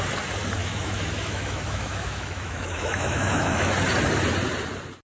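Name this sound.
ocean waves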